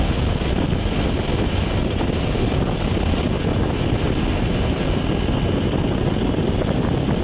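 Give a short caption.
Sikorsky UH-60 Black Hawk helicopter in flight, heard from on board: a steady, unbroken din of its rotors and twin turbine engines.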